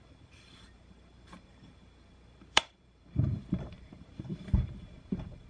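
Handling noise from a furnace blower motor being put back together: one sharp metallic click about two and a half seconds in, then a run of heavier clunks as the steel motor case is knocked about and laid down on the workbench.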